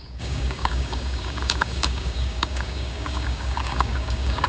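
Plastic parts of a toy car body clicking and tapping as they are handled and pressed together: a few sharp clicks, the loudest two close together a little under two seconds in, with lighter taps after.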